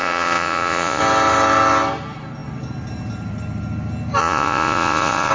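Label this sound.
train horn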